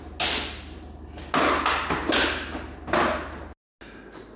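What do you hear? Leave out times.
Swisstrax interlocking polypropylene garage floor tiles being laid and snapped together by hand: an irregular series of sharp plastic clacks and knocks.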